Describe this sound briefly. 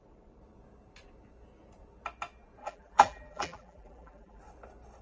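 Screwdriver clicking and tapping against a boombox chassis while screws are backed out: a few faint isolated clicks.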